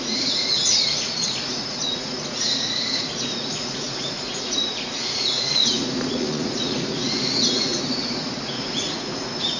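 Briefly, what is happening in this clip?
Forest ambience.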